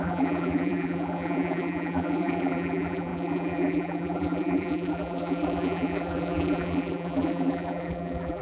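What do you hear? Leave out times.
Steam locomotive Sierra Leone and its train of coaches passing at speed.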